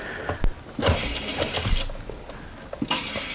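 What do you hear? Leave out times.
Desk telephone being dialled by hand for an outside line: a few sharp clicks.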